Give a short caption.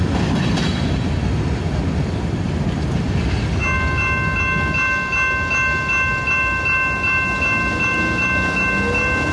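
Freight train of covered hoppers and tank cars rolling by, with rumbling and clattering wheels on rail joints that fade as the train moves away.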